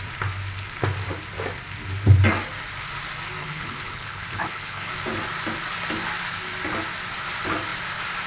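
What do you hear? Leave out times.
Chopped onion and tomato sizzling in hot oil in a kadhai while being stirred with a wooden spatula. The spatula knocks and scrapes against the pan at irregular moments.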